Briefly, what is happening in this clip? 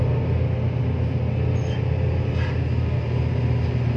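Diesel engine of a ship-mounted Komatsu excavator running steadily as it works a clamshell grab discharging bulk cargo, a deep even rumble.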